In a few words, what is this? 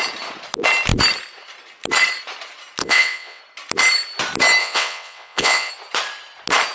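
gunshots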